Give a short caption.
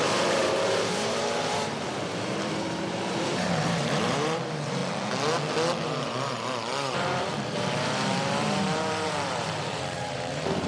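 Several demolition derby cars' engines revving up and down at once. The sound jumps abruptly a few times as one clip cuts to the next.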